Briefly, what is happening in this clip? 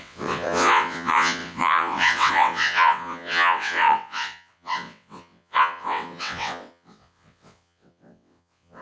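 Two puppies play-fighting.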